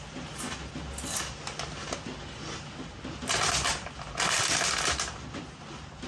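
Two short bursts of crackling from Lorenz Crunchips crisps, about three and a half and four and a half seconds in.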